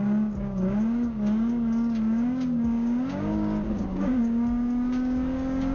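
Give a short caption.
Nissan 350Z's 3.5-litre V6 heard from inside the cabin while driving.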